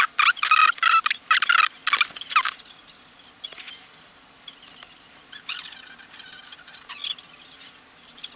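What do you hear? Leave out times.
Close hand-sewing noises from paper-backed fabric hexagons being handled and stitched with needle and thimble.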